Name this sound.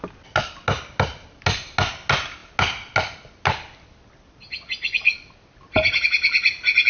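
animal call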